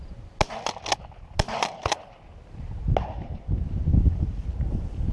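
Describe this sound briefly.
A string of sharp shotgun-like cracks.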